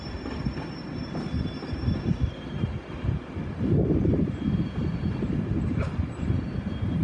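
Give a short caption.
InterCity 225 express train running through the station: a low rumble with irregular knocks from the wheels and bogies.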